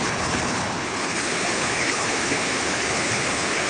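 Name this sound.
waterfall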